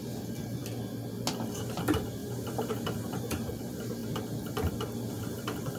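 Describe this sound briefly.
Treadle spinning wheel running steadily, its flyer and bobbin whirring on the drive cord, with scattered light clicks and ticks as wool is spun into yarn.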